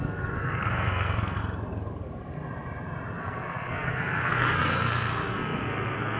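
Motorcycle tricycle's engine running as it rides along a street, with wind and road noise that rise and fall.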